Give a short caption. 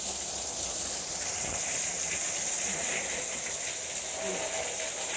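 Steady hiss of water running and trickling under the ice of a frozen waterfall.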